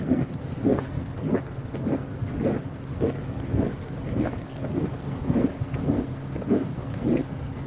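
Strokkur geyser's hot spring water gurgling and surging in regular pulses, a little under two a second, over a steady low rumble.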